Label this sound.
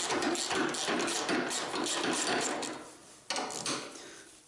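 ratchet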